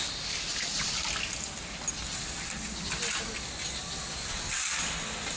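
Hand tools scraping through wet mortar: short scrapes, with one louder scrape about four and a half seconds in.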